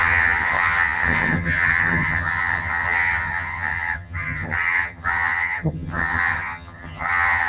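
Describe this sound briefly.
A flock of house crows cawing all at once, many harsh calls overlapping into a continuous din.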